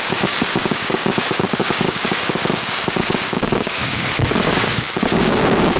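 Daytime fireworks crackling: a dense, rapid patter of many small pops, like heavy rain. About four and a half seconds in it thickens into a louder, steadier rush.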